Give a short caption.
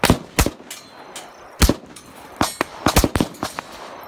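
Gunshots fired in a string at a pane of bulletproof glass.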